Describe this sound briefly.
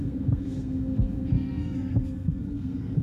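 Dramatic background track.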